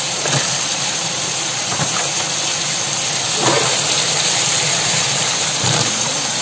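Sliced shallots and green chillies frying in hot oil in a large pot: a steady sizzling hiss, with a few faint knocks.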